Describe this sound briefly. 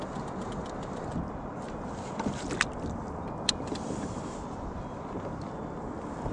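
Steady low rumble of wind and small waves against a plastic sit-on-top kayak, with scattered light knocks and ticks of gear on the hull.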